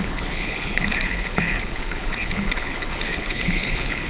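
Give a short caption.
Snowboard sliding and turning over snow, a faint steady hiss with scattered scrapes and clicks, picked up by a helmet-mounted camera.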